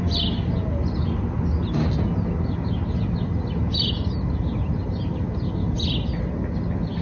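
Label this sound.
bird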